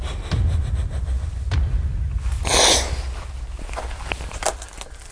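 Footsteps and movement on foot: a low rumble, one scuffing rush about three seconds in, and a few light clicks near the end.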